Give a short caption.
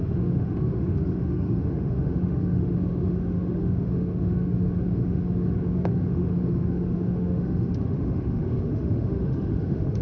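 Steady low roar of a jet airliner's cabin on approach: engine and airflow noise heard from a seat over the wing.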